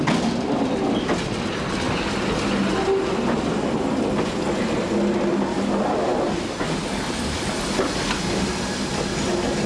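ET 91 'Gläserner Zug' electric railcar rolling slowly past at close range, its wheels clicking over the rail joints now and then, with a steady hum.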